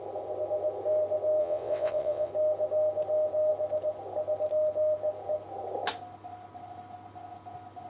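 Morse code (CW) from an amateur radio transceiver: a steady-pitched tone keyed rapidly on and off. After a click about five and a half seconds in it gives way to a fainter signal at a slightly higher pitch.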